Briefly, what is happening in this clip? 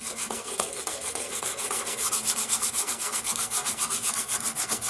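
Brisk hand rubbing on the wooden rear handle (tote) of a hand plane.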